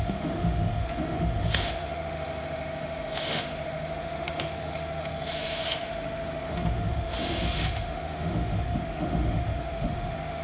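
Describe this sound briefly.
Handling noise from assembling a barber chair: the chrome armrest frame and hardware are fitted to the padded seat, with a few sharp knocks and short rustling bursts over a steady background hum.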